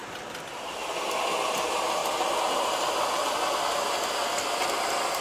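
O scale model trains rolling on three-rail track. About a second in, a louder steady engine rumble from an MTH Premier Seaboard Centipede diesel set's onboard sound system comes in as the locomotives approach, over the wheel noise.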